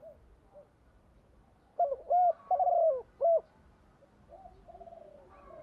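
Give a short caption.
Female spotted dove cooing.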